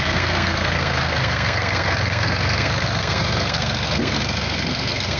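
Diesel engine of a Sonalika farm tractor running steadily as it pulls a trailer across loose soil.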